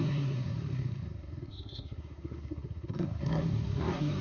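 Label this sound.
motorcycle engine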